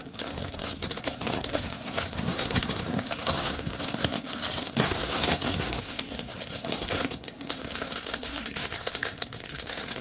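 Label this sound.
plastic packaging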